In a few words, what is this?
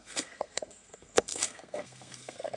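knife chopping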